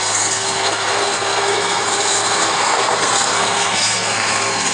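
Bord na Móna narrow-gauge diesel locomotive passing close, its engine running as it hauls loaded peat wagons rolling along the track.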